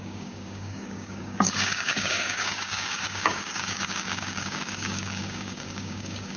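Chhaunk (tadka) of hot oil with fried onions and green chillies poured into a pot of mutton and chana dal dalcha, sizzling. The sizzle starts suddenly about one and a half seconds in and dies away over the next few seconds.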